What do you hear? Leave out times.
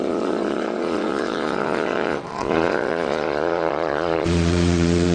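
Fiat 126p rally car's air-cooled two-cylinder engine driven hard, revving loudly with its pitch falling and climbing again a few times as the driver shifts and lifts.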